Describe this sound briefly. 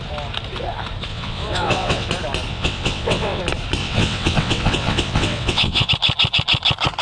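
Airsoft gun shots: scattered single cracks.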